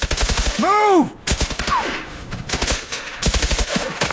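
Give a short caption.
Rifle and automatic-weapon gunfire in a sustained exchange: many shots in rapid, irregular succession with a few short pauses.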